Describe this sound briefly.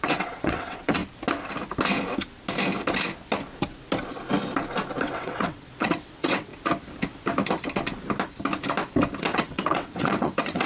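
Irregular run of quick clicks and knocks from tools and wooden parts being handled at a woodworking bench.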